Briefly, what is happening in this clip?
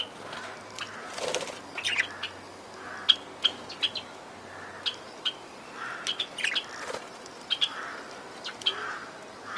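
A flock of budgerigars chattering.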